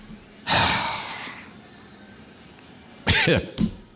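A man sighing and chuckling: a breathy exhale about a second in, then a short voiced burst of laughter near the end.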